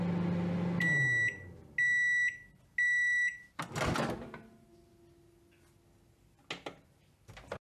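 Microwave oven running with a steady hum that winds down as the cycle ends, then three high beeps about a second apart signalling that it has finished. A loud clunk of the door being opened follows, then a few faint clicks.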